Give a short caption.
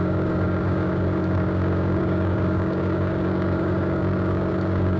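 Car running steadily on the road, heard from inside: a constant engine hum under road noise, its pitch creeping slightly higher over the stretch.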